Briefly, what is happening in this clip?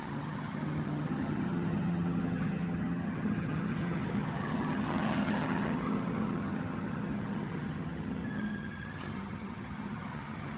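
Street traffic: cars and a pickup truck driving past, with road noise and engine hum.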